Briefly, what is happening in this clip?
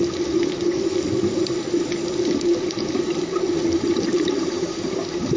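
Scuba divers' regulator breathing heard underwater: the rumble of exhaled bubbles and the hiss of the regulator over a steady low hum.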